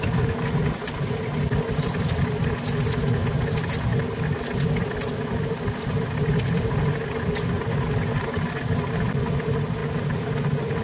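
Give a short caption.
Pot of pork-belly kimchi stew simmering and bubbling over a steady low hum.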